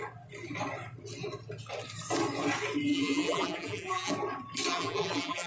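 Water with rice in it boiling and bubbling in an aluminium pot, a ladle stirring and splashing through it at the start, with scattered sharp clinks and sloshes over a steady low hum.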